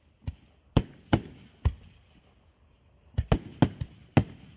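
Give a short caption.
Fireworks going off: many sharp bangs.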